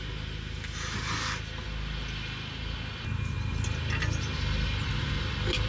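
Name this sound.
gas stove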